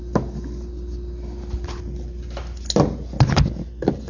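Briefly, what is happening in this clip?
Handling noise from a camera being moved and fitted onto a mount.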